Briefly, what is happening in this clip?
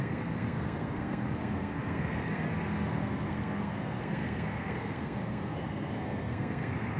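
Steady outdoor background noise: a continuous low rumble and hiss of the kind distant road traffic makes, with no distinct events.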